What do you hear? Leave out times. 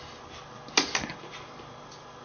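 OO gauge model train, a Hattons Andrew Barclay 0-4-0 saddle tank with a rake of 16-ton mineral wagons, running slowly along the track with a steady low rumble.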